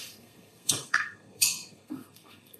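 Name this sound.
paintbrush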